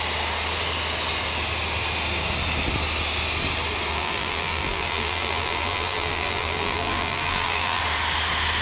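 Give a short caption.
Sandblasting: a loud, steady rushing hiss of abrasive blasting over a low engine drone.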